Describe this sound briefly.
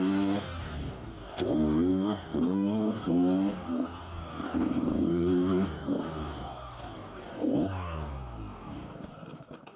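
KTM 150 XC-W single-cylinder two-stroke engine revving in repeated bursts under throttle, each one climbing in pitch and dropping back between shifts and throttle lifts.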